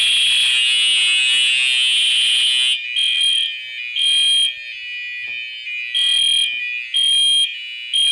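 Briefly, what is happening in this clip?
Fire alarm horns on a demonstration board sounding a loud, continuous alarm.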